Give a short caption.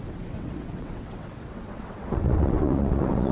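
Steady rain with two rolls of thunder.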